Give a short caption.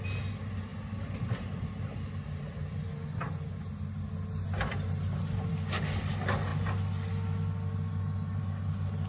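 Hitachi Zaxis 210 amphibious excavator's diesel engine running steadily while it digs, with scattered sharp knocks.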